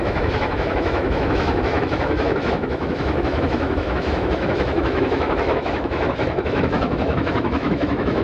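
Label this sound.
steam whistle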